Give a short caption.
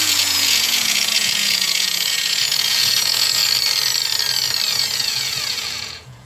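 Angle grinder running at full speed while its thin cutting disc grinds a keeper groove into a steel exhaust valve stem turned by a cordless drill; the grinding comes and goes in several passes.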